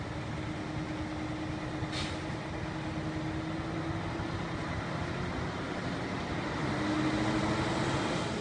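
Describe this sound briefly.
Diesel engine of a heavy tractor truck hauling a bridge girder on a long trailer, running at low speed with a steady low hum.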